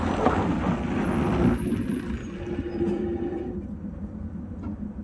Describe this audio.
Sound effects > Vehicles
final bus 34
hervanta, finland